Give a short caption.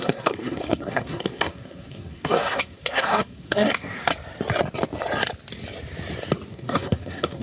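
A flat ladle stirring boiling rice in a soot-blackened metal pot, scraping and knocking against the pot's sides and bottom.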